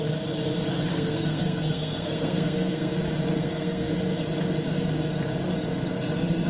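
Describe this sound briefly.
Sound score of a stage dance piece: a steady, unchanging drone of several held low tones over an even hiss.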